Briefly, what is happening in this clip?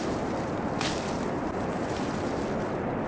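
Three sharp chops of a hand blade striking tree branches as leafy branches are cut.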